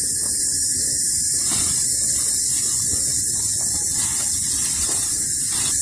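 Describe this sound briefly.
A steady high hiss with only faint, indistinct sound beneath it; no distinct event stands out.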